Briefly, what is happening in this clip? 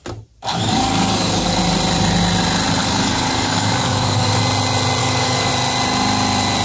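Corded electric fillet knife running as its reciprocating blades saw through a bowfin, the motor's pitch sagging and recovering as it meets the flesh and bones.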